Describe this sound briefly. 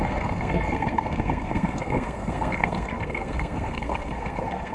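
Scuba regulator breathing heard underwater.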